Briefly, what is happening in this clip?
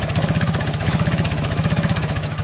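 Small single-cylinder engine running against an Arduino rev limiter, which grounds the ignition coil through a relay. The engine sound dips in short, regular breaks as the limiter cuts the spark, holding it near the set limit.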